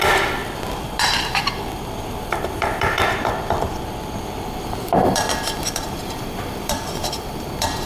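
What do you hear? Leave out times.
Metal tongs clinking and scraping against a stainless steel frying pan as fried chips are picked out of the oil.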